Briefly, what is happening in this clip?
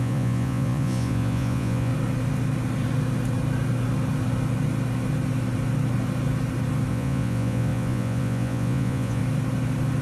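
Steady low machine hum that does not change.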